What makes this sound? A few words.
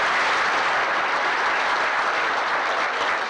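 applause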